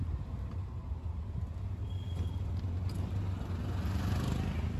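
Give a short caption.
Road traffic with a steady low rumble.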